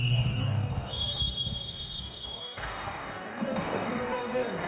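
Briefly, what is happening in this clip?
Basketball being dribbled on a hardwood gym floor, with players' and spectators' voices echoing in the hall.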